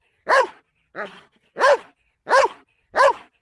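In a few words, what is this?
dog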